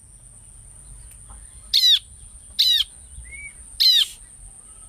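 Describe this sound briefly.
Ciblek (bar-winged prinia) calling.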